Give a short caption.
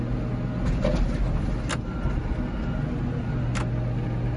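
Heavy equipment engine running steadily while its hydraulic grapple arm moves a scrapped car. Scattered metal clanks and knocks sound as the car body is set down in the car crusher's bed.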